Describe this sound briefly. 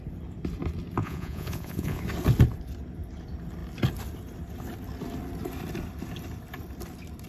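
Greek tortoise biting and tearing at a fresh komatsuna leaf held in the fingers: irregular small crunches and leaf crinkles, with a few sharper bites.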